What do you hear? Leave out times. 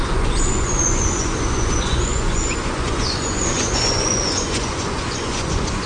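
Open-air nature ambience: a steady soft hiss with scattered short, high, thin chirps.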